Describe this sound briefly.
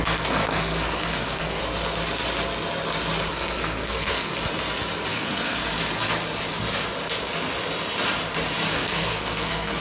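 Stick (MMA) welding arc from a Retop MMA-200 inverter welder, crackling steadily with frequent sharp pops as the electrode burns.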